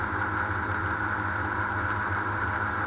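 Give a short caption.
Airboat's engine and large air propeller running loud and steady as the boat travels at speed across shallow water.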